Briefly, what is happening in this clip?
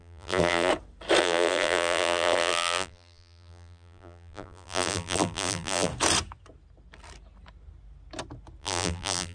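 Handling noises from hand work around a car battery in an engine bay.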